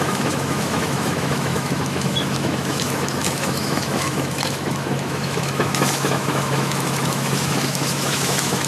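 Heavy land-clearing chain dragged by bulldozers, ripping through scrub and stumps: an even crackle of breaking brush and soil with scattered sharp snaps, one loud snap about halfway through, over the steady drone of diesel engines.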